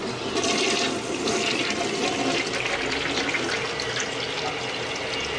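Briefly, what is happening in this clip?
American Standard Cadet toilet with its original large tank flushing.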